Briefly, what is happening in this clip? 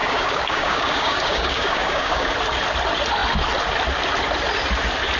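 Steady rush of running water, like a forest stream.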